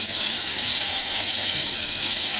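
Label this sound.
frying fish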